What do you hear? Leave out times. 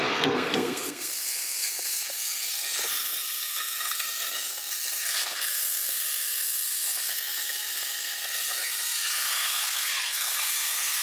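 Oxy-fuel cutting torch hissing steadily as it burns through the steel of a trailer axle spindle to cut it off.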